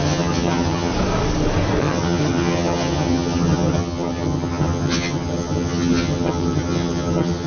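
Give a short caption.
Mack Rides bobsled coaster train rolling along its guide rails, its wheels rumbling and clattering on the track.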